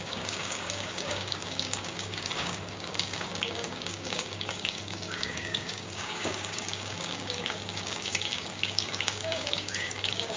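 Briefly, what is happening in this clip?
Egg-dipped beef kabab patties sizzling and crackling as they shallow-fry in oil in a pan.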